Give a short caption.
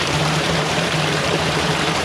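Small stream cascading over rocks, a steady rush of water heard up close.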